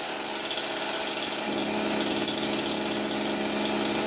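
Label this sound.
chainsaw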